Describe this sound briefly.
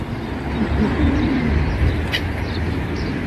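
Feral pigeons cooing.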